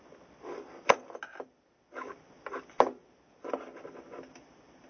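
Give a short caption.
Irregular clicks, taps and light knocks of a screwdriver and an old radio's circuit board being handled and worked loose on a workbench.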